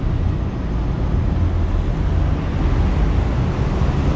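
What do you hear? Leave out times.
Car driving on a road: steady low engine and road rumble.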